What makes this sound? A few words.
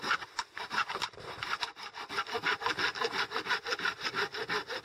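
hand saw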